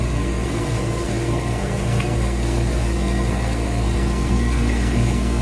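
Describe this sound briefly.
Steady low hum with faint high steady tones above it and a few soft clicks. The low part of the hum shifts in level several times.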